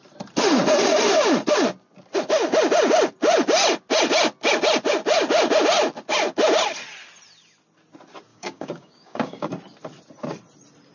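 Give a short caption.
Light clicks and knocks of wooden frame pieces being handled.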